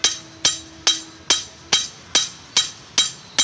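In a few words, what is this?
hammer on anvil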